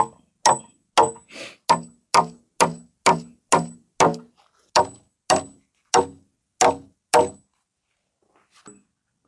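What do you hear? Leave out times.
Hammer driving nails into wooden wall framing.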